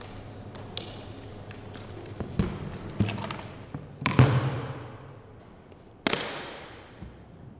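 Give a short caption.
Footsteps and handling knocks of a performer settling in before playing, echoing in a large reverberant hall. A few light taps come first.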